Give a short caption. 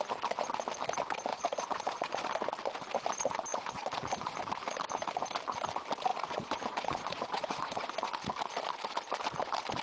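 Horses' hooves beating a quick, even, unbroken rhythm on a gravel road as the horses gait along at a smooth pace short of a gallop.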